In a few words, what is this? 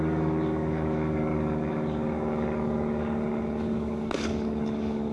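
catcher's mitt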